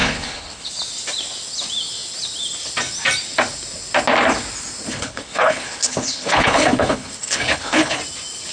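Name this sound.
hammer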